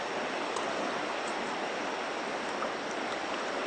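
Steady rush of flowing river water, with two faint ticks in the first second.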